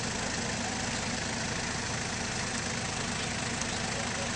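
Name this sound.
tractor engine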